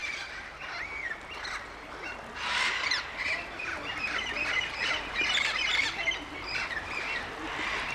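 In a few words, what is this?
parrot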